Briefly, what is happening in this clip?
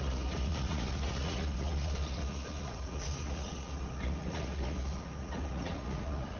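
R32 subway train running at speed over elevated bridge track, heard from inside the front car: a steady rumble of wheels on rail with a constant whine.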